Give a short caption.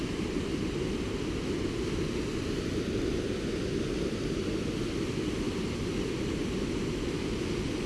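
Waterfall and rapids of a rocky river, white water pouring over boulders in a steady, deep rush.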